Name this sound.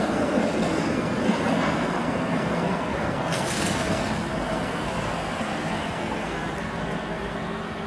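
streetcar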